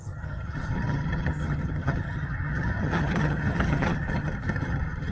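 ZD Racing RC buggy driving along an asphalt street, heard from a camera riding on the car: a loud, steady rush of drivetrain and tyre noise with a few small knocks.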